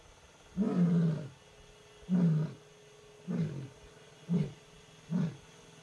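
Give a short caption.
A lion roaring.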